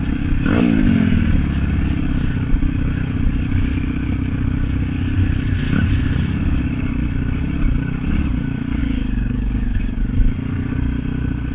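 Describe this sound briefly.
A pit bike's YX single-cylinder four-stroke engine running under way off-road, its pitch rising and falling with the throttle.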